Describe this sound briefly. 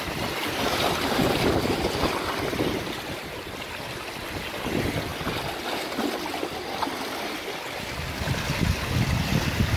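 Wind buffeting the microphone in gusts over the wash of sea waves.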